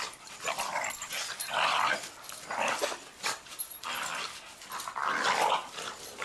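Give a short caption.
Several dogs growling in short bouts as they play-fight.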